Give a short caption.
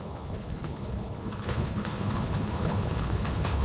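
Chicken pieces grilling on a wire rack directly over a gas burner flame.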